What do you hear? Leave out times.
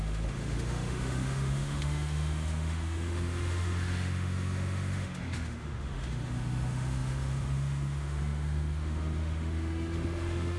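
Honda TN-V kei truck's 360cc air-cooled two-cylinder engine, heard from inside the cab while driving.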